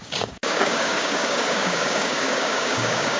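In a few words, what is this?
flowing water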